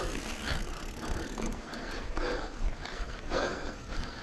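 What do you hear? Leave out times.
A mountain-bike rider breathing hard, in repeated heavy breaths, while pedalling uphill. The bike rattles over the dirt forest trail underneath.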